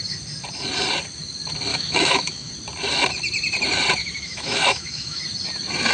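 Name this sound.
chainsaw file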